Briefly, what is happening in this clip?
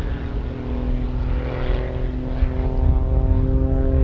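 Pitts Special S2S aerobatic biplane's piston engine and propeller in display flight, its note sinking and rising over and over as it climbs, dives and tumbles.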